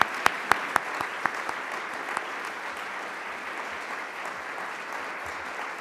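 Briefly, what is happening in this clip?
Audience applauding steadily.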